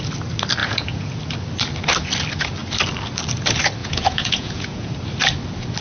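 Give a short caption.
Lilac clear Crayola slime with gold glitter, stiff and putty-like, being stretched and squeezed by hand, giving faint, irregular sharp clicks and crackles.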